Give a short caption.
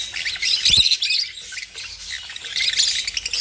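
Budgerigars chirping and chattering without pause, many rapid high twitters overlapping.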